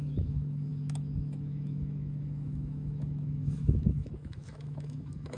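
A steady low hum, like a small motor running, over rough low rumbling from wind buffeting the microphone, with a louder low thump about three and a half seconds in.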